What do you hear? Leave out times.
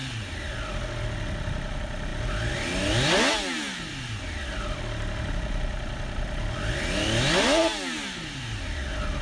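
Triumph Daytona Moto2 765's three-cylinder engine, through an Arrow exhaust, free-revved in neutral.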